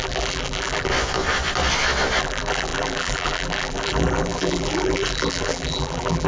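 Spatula scraping and tapping lightly against a nonstick frying pan around a cooking gram-flour pancake: quiet, with scattered small clicks and a few sharper taps in the first couple of seconds.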